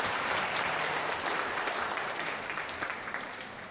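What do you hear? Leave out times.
Audience applauding.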